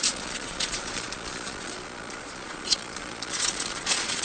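Snacking on potato chips: chip packets crinkling and chips being crunched in scattered sharp crackles, over the steady low hum of the moving car's cabin.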